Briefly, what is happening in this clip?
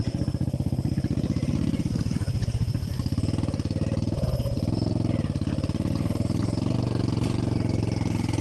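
Motorcycle engine running close by as it rides along a dirt jungle trail, its note shifting up and down with the throttle.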